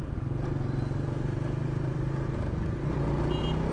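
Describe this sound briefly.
A Honda Wave underbone motorcycle's single-cylinder four-stroke engine running while riding in traffic, heard from on the bike along with road and wind noise.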